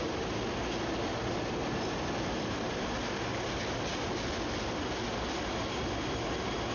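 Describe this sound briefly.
Hankyu 3300 series electric train pulling out of the station.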